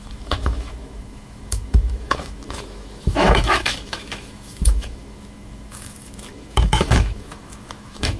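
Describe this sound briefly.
Scissors snipping foam pads into small pieces, with paper and card rustling and light taps as the pieces are handled.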